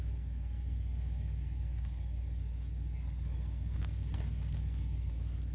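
A steady low rumble like a car engine idling, with a couple of light clicks from cardboard and plastic packaging being handled about three and a half seconds in.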